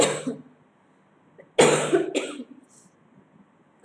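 A woman coughing: a short burst just after the start, then a louder, harsh cough about two seconds in, trailing into a second smaller hack. Her throat is hoarse.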